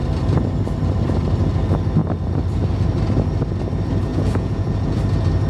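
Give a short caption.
Diesel locomotive under way, heard from its cab: a steady low engine rumble with the wheels clicking over the rails and a thin high whine at times.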